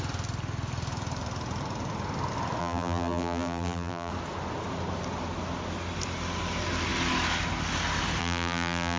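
A steady low engine hum, like a motor vehicle idling, running evenly throughout.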